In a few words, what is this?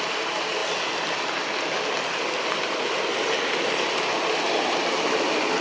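vehicle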